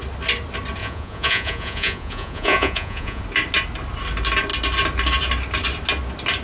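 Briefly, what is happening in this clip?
Scattered light clicks and metallic taps from hand tools and bolts as the rear mounting bolts of a motorcycle sump guard are fitted and turned in, with a few sharper clicks now and then.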